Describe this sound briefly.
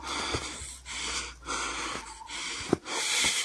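A person breathing hard close to the microphone while walking briskly.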